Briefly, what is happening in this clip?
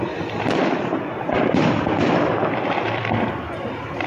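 Aerial fireworks shells bursting overhead in a rapid barrage: about a dozen sharp bangs at uneven intervals, some close together.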